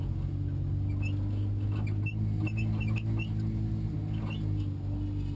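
Car engine running steadily at a near-constant pitch, with a few short, high squeaks between about one and three and a half seconds in.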